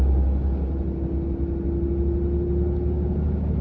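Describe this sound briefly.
Cabin sound of a 2001 Volvo B7R bus under way: its six-cylinder diesel drones with a heavy low rumble, and a whine rises in pitch several times as the bus pulls away and gathers speed.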